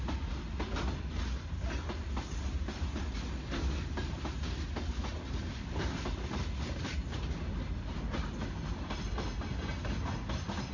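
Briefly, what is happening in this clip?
Freight wagons of a goods train rolling past close by: steel wheels clattering over the rail joints in a steady clickety-clack over the rumble of the cars.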